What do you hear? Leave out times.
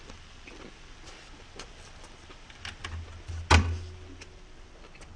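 Close-miked chewing of a big mouthful of a lettuce and perilla-leaf wrap with beef bulgogi: many small crunchy, wet mouth clicks.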